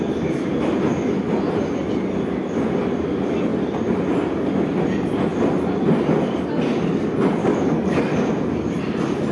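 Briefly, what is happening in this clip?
Metro train running through a tunnel, heard from inside the car: a steady, loud rumble of wheels on rails.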